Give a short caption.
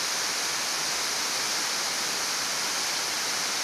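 Mountain waterfall splashing down a rock face: a steady, even rush of falling water.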